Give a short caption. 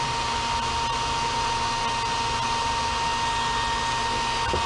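Handheld hair dryer running steadily: a constant blowing hiss with a steady whine.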